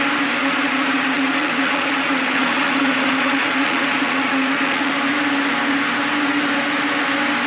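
Cotton-mill ring spinning frames running: a loud, steady whir of many spindles over a strong, constant machine hum.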